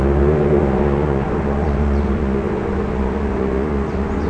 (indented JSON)
{
  "title": "Lithuania, Atkociskes, a plane and soundscape",
  "date": "2012-10-24 14:15:00",
  "description": "small plane entering autumnal soundscape",
  "latitude": "55.52",
  "longitude": "25.57",
  "altitude": "110",
  "timezone": "Europe/Vilnius"
}